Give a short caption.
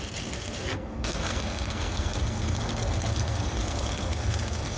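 Power tool working steel angle iron.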